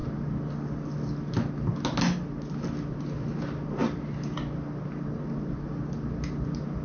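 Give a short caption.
Small sharp clicks and snaps of hands and a precision tool working the parts of a small MP3 player during disassembly: about a dozen irregular clicks.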